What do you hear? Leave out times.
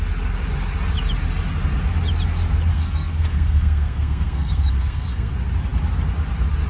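Young chicks peeping: short, high chirps, singly and in little clusters, scattered through.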